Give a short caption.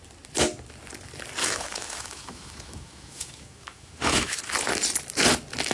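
Glossy slime being stretched, pressed and folded by hand, giving irregular crackling pops as trapped air bursts.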